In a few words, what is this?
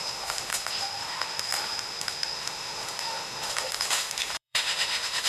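sizzling food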